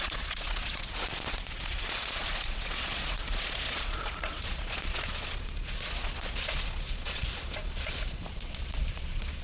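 Dry grass and fallen palm leaves crackling and rustling as a burning palm-leaf torch is dragged through them and sets them alight. Dense, irregular crackles throughout, with a louder burst about two seconds in.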